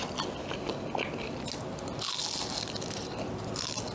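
Close-up crunchy bites and chewing of a crisp roujiamo flatbread bun, in separate sharp crunches, with a louder crunch a little past halfway and another cluster near the end.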